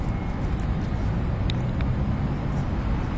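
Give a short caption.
Steady low outdoor background rumble, with faint scattered clicks over it.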